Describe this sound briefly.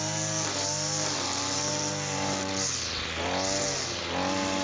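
Gas string trimmer engine running as it cuts grass, the throttle opening and easing off again and again so the pitch rises and falls.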